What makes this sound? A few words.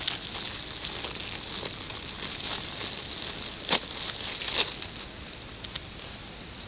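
plastic bag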